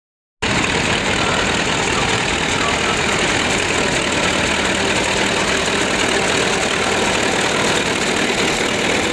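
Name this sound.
tractor engine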